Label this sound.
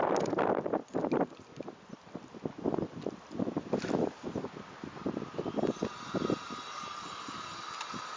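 wind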